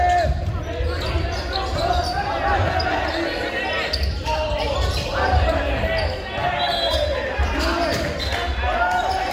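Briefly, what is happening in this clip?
Indoor volleyball rally sounds in an echoing gym: the ball being struck and thudding, with players' and spectators' voices shouting and calling throughout.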